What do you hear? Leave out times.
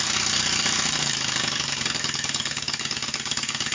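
Stuart Sirius model steam engine running steadily on compressed air, with a hiss of exhaust air.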